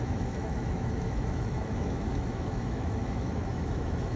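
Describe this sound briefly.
Steady, loud rushing roar of a restaurant dining room's background noise, unchanging throughout.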